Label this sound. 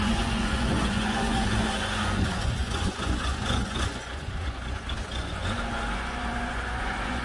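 wheel loader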